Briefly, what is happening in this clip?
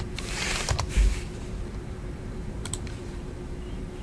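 Scattered keystrokes on a low-profile computer keyboard.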